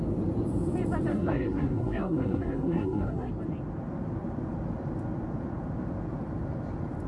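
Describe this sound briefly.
Airliner cabin noise in flight: a loud, steady low rumble of the jet engines and airflow.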